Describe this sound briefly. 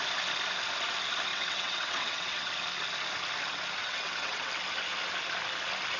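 Peeled garlic cloves frying in a large aluminium pot of hot oil with dried red chillies.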